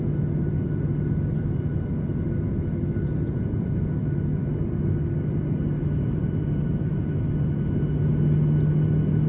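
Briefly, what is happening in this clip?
Cabin noise of a Boeing 737-8 MAX taxiing, its CFM LEAP-1B turbofans running with a steady low hum and rumble.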